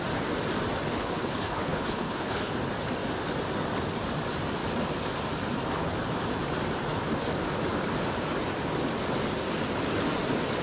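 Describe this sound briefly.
Small, fast river running over rocks in whitewater riffles: a steady rushing of water.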